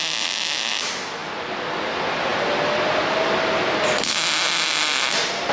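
Two short arc welds on thin 16-gauge steel tube, likely tacks, each a loud hiss about a second long: one at the start and one about four seconds in. A quieter hum runs between them.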